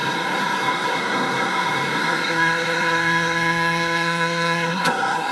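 Steady electric motor hum with a high whine, from a homemade pitching machine with a PVC-pipe ball feeder. A sharp click comes about five seconds in, after which the tone shifts slightly.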